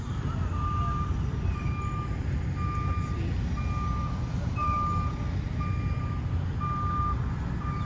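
Vehicle reversing alarm beeping steadily, about once a second, over a low engine rumble: a truck backing up.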